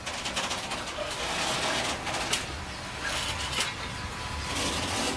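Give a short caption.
Covered sliding-wall freight wagons rolling past at close range: a steady rumble of wheels on rail, with many short clicks and knocks as the wheels run over rail joints, and a faint high whine that comes and goes.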